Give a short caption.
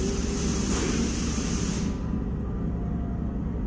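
Diesel-electric locomotive engine running with a steady low rumble.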